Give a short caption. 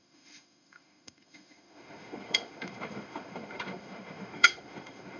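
Hotpoint washing machine running a wash cycle.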